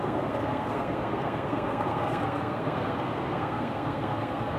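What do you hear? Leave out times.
GE diesel freight locomotives approaching in the distance, a steady low rumble with a faint whine above it that holds level throughout.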